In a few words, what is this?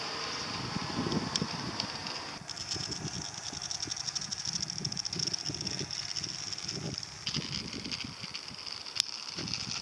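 rolling wheels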